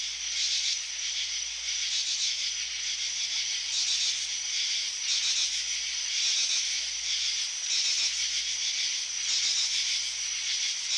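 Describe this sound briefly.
A steady chorus of night insects chirping, a high shrill buzz that pulses in a regular rhythm, as camping-at-night ambience.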